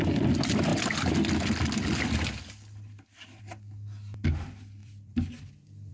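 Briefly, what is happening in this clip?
Apples tipped from a plastic container into a basin of water.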